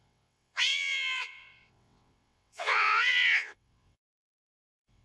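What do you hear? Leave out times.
Domestic cats meowing.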